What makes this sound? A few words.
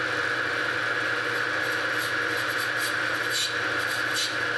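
lathe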